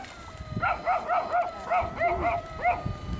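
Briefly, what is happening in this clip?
Electrofishing shocker giving a steady high whine, broken by short sharp chirps at the same pitch.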